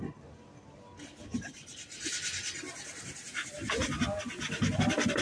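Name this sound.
steering box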